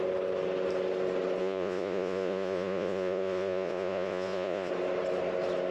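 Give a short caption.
A steady droning hum made of several held tones, with a few faint, short high chirps over it.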